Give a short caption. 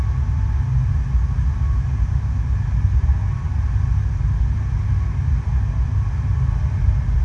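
Rushing water of an indoor artificial sheet wave, its water jetted up the ride surface in a steady deep rumble.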